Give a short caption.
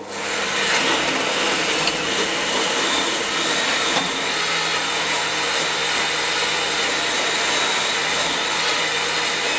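Mycook kitchen robot running at speed 7, its blades mixing a paste of minced hake, bread, milk and cheese.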